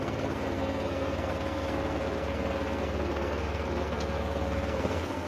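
Spin-tub motor of a Haier 7 kg semi-automatic twin-tub washing machine running a rinse spin: a steady hum with a faint whine, fading away near the end.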